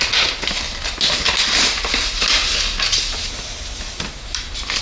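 Paper envelope being opened by hand and its contents pulled out: a series of short, irregular, crisp paper rustles.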